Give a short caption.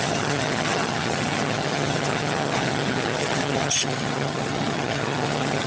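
Boat engine running steadily at low speed, a low hum under a steady wash of wind and water noise.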